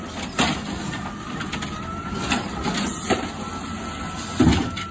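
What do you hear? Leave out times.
Automated side-loader garbage truck running while its hydraulic arm lifts, shakes out and lowers a wheeled recycling cart: engine noise under a hydraulic whine that rises and falls, with repeated knocks and bangs from the cart and arm.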